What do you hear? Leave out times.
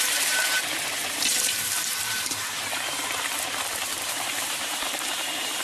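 Breadcrumb-coated fish chop deep-frying in hot oil in a karahi.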